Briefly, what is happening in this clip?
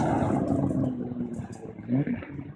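Rally car passing at speed.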